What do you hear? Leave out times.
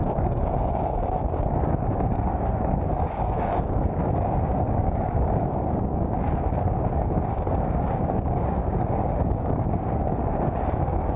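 Nissan GU Patrol's TD42 4.2-litre six-cylinder diesel engine and road noise while driving, heard from a camera mounted on the outside of the vehicle's front.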